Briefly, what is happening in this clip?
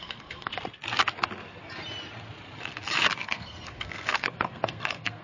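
Thin clear plastic disposable cups crackling and clacking together as they are handled, with a few sharp clicks of a stapler fastening them to each other.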